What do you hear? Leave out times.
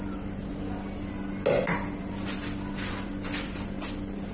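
A steel spoon knocking and scraping now and then against a metal pot while thick cooked mango pulp is scooped out.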